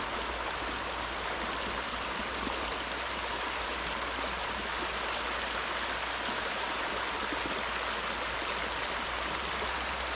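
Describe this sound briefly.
Small rocky stream flowing steadily.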